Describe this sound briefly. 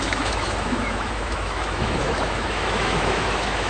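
Sea waves washing and breaking against a rocky shore.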